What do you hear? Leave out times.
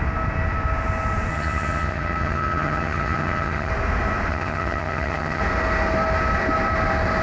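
Electric locomotive hauling double-deck regional coaches past the platform at low speed, with a steady high whine over the rumble of the wheels.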